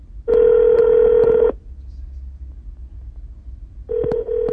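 Outgoing-call ringback tone played through a Ford SYNC car audio system while a call is being placed: one steady ring about half a second in, then a second ring starting about four seconds in, with a few faint clicks around it.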